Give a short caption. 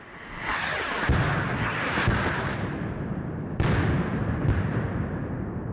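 Dirk Maas Red Dancing Devil salute rockets: rocket motors hissing as they climb.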